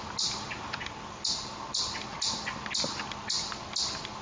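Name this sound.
chipmunk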